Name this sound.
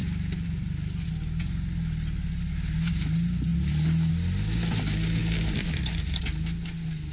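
jeep engine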